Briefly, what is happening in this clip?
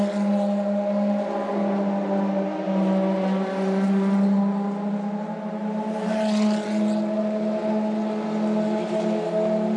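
Several Ferrari FXX K Evo V12 engines running at steady, low pit-lane revs in the rain, their overlapping tones holding a near-constant drone. A hiss from wet tyres on the tarmac swells a few times as cars go by.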